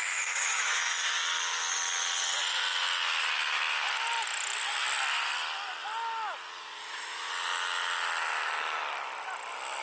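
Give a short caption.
Solo 210 single-cylinder two-stroke paramotor engine running under throttle for a take-off, its pitch rising and falling.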